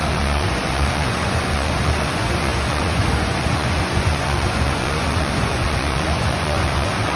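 Steady, loud rush of water from a surf-simulator wave machine, a sheet of pumped water running up its padded ramp.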